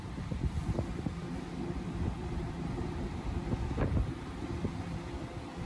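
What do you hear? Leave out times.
Kawasaki R211A subway train standing with a steady low electrical hum, broken by a few sharp knocks.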